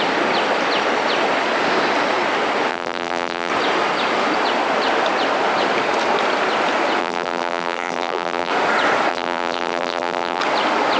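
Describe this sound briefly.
Steady rush of a shallow river flowing over stones, with a faint regular ticking above it and a couple of small knocks.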